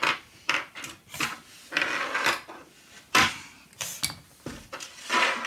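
Small plastic toy figures and the parts of a plastic toy house clicking and knocking on a wooden tabletop as they are moved and set down. A string of light taps with brief scrapes between them, and one sharper knock about three seconds in.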